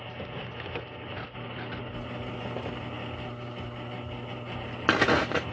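Vox guitar amplifier switched on and humming with a steady electrical buzz, over small clicks and rattles of the guitar and cable being handled, with a short loud burst of crackling about five seconds in.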